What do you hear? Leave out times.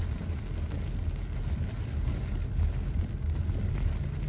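Inside a car driving through heavy rain: a steady low rumble from the car on the wet road, with the hiss of rain on the windshield over it.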